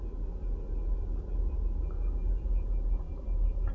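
A steady low background rumble with no distinct knocks or clicks.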